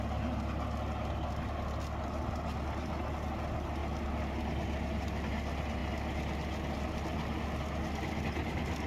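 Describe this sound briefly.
Tractor diesel engine running at a steady speed, a constant low hum without changes in pitch.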